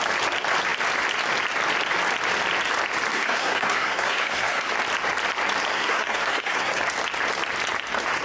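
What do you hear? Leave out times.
Audience applause.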